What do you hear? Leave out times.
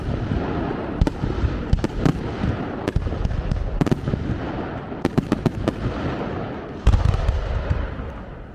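Aerial fireworks going off in a dense, continuous barrage of rapid pops, crackles and bangs.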